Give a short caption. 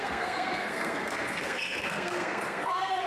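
Table tennis balls clicking off bats and tables in rallies, from the near table and others around it, over a steady background of voices.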